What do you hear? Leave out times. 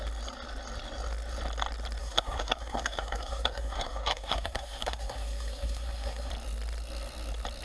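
Mountain bike descending a dirt singletrack, heard from an action camera on the moving bike: a heavy steady rumble of wind buffeting the microphone and tyres on the trail, with frequent short clicks and rattles from the bike jolting over roots and stones.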